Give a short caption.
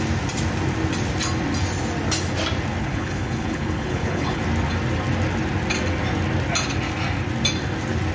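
Fried rice sizzling on a steel teppanyaki griddle.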